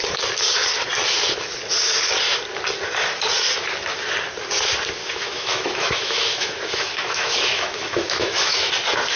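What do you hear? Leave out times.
Czechoslovakian wolfdog puppies suckling from their standing mother: many short, irregular smacks and rustles.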